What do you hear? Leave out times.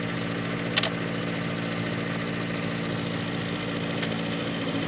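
Ratchet wrench clicking in quick runs as the two 10 mm bolts holding the air filter housing are undone, over a steady low hum.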